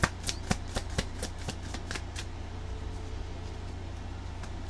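A tarot deck being shuffled by hand, the cards tapping together about four times a second, stopping for a couple of seconds midway and starting again near the end.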